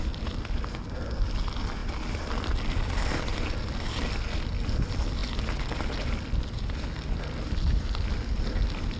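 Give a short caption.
Bicycle tyres rolling over a wet gravel path, a steady crunch scattered with many small clicks and pops from the stones, with wind buffeting the action camera's microphone as a low rumble.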